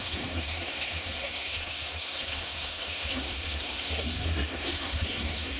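Tap water running steadily into a stainless steel sink, splashing over a whole bonito as it is rinsed by hand.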